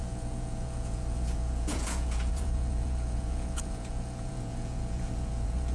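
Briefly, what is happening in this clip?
Steady low hum of workbench equipment, with a few light clicks and taps as a component and tools are handled while soldering a part onto a circuit board.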